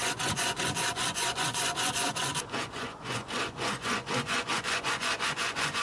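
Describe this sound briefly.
Hand saw cutting wood in quick, even back-and-forth strokes.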